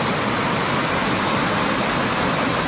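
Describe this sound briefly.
Steady rushing of whitewater rapids on a river in flood, swollen by rain and snowmelt.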